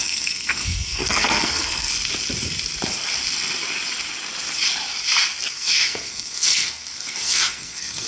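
Water hissing from a garden hose onto wet paving stones, then a straw broom swishing across the wet tiles in regular strokes, about three every two seconds, from about halfway.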